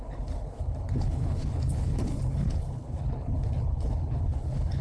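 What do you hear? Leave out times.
Car cabin noise while driving over a wet, potholed road.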